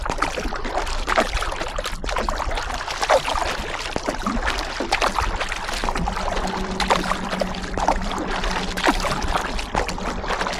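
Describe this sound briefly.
River water rushing and splashing around a small paddled boat.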